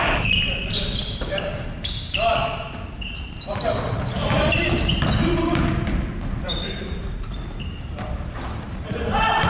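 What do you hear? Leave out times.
A basketball bouncing on a hardwood gym floor during live play, with players' indistinct shouts and calls in the gym.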